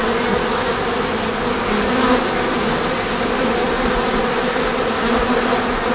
Soundscapes > Nature
In the bee box1 - swarm of bees stereo
Very close to the beehive... Only got one stitch :-) "sum, sum, sum" Some birds in the background.